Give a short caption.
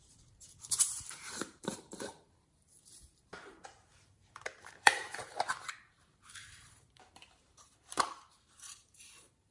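Small plastic storage containers being opened, with lids and latches clicking, and sequins, glitter and clay bits shaken out and rattling onto slime in a glass dish. The clicks and rattles come in irregular short bursts with brief pauses between them.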